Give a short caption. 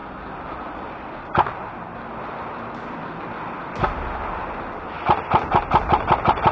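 M4-style airsoft rifle firing: two single shots.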